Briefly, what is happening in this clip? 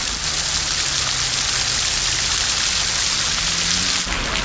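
Steady rain falling.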